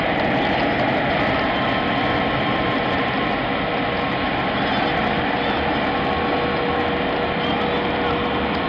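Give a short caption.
Automatic car wash's air-drying blowers running, a loud steady rush of air with a steady hum, heard from inside the car.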